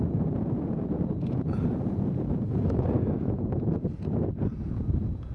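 Wind buffeting the camera's microphone: a steady low rumble that rises and falls throughout.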